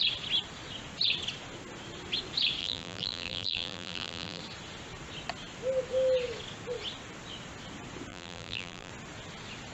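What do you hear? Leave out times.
Small songbirds chirping and twittering in quick high notes throughout.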